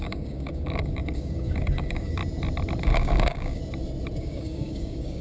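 Road and engine noise heard inside a moving car: a steady low rumble with light clicks and rattles, and a heavier low thump about three seconds in.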